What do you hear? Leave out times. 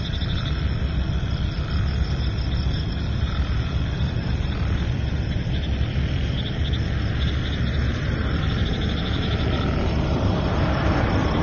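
Outdoor night ambience: insects chirring steadily and high-pitched over a low rumble.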